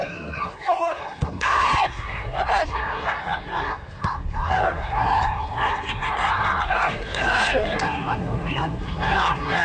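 Footballers and spectators calling and shouting across an outdoor pitch during play, with a few short sharp knocks. A steady low hum comes in near the end.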